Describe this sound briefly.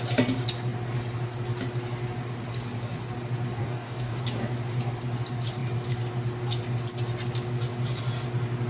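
Light clicks and taps of metal tongs against chicken wings and the metal air fryer basket as the wings are turned, over a faint steady low hum.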